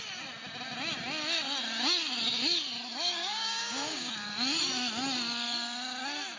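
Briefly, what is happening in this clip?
Radio-controlled off-road buggies' small high-revving engines, several at once, repeatedly revving up and dropping back as the cars race around a dirt track.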